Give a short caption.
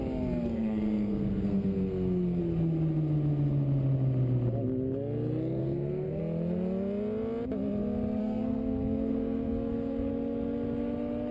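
BMW S1000RR inline-four race engine under load, heard from on the bike.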